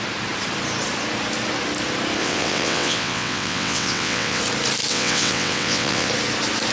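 Steady outdoor background hum and hiss, with a brief crackle of dry leaves about four and a half seconds in.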